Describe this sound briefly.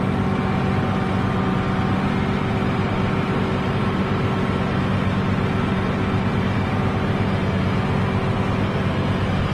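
Diesel engine of a Cat 120 motor grader running steadily under load while it spreads gravel.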